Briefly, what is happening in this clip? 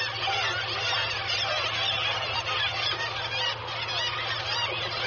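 Nesting seabird colony calling, mostly black-legged kittiwakes: a dense din of many overlapping nasal calls, with a steady low hum underneath.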